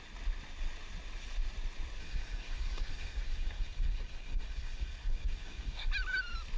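Whitewater from small breaking waves washing and fizzing in the shallows, with heavy low rumbling from water and wind buffeting the camera housing. About five and a half seconds in, a child gives a short high-pitched squeal.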